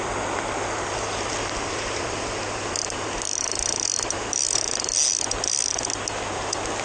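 Spinning reel's drag buzzing in several bursts from about three to six seconds in, as a hooked chinook salmon takes line against a light drag. Steady water noise of the river underneath.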